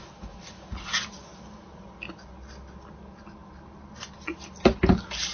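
Light rustles and small taps of paper craft pieces being handled on a desk, with a thump about four and a half seconds in.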